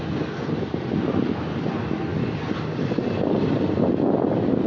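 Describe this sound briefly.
Loaded double-stack intermodal well cars rolling past, a steady rumble of steel wheels on the rails.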